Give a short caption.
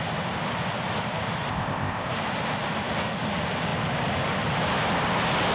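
Twin Rolls-Royce Avon turbojets of an English Electric Lightning F6 whining steadily at taxi power.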